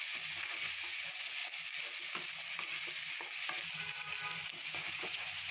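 Diced onions sizzling in hot oil in a non-stick kadhai as they fry toward brown, a steady hiss. A flat wooden spatula scrapes and knocks against the pan in short, irregular strokes as they are stirred.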